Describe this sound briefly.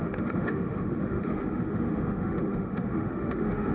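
Steady rushing ride noise of a bicycle rolling at about 25 km/h, picked up by a bike-mounted action camera: wind over the microphone and tyre noise on the paved path, with a few small clicks and rattles.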